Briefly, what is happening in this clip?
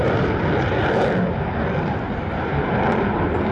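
Jet noise from an F/A-18 Hornet's twin engines: a loud, steady sound that swells and eases slightly as the jet flies.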